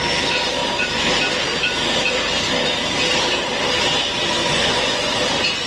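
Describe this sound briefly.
Shielded metal arc (stick) welding on a large steel pipe joint: a steady, dense crackle from the burning electrode.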